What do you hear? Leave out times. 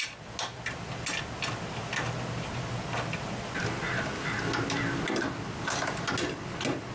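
Irregular clicks, taps and knocks from an aftermarket oil cooler and its mounting hardware being handled and fastened by hand, over a steady low hum.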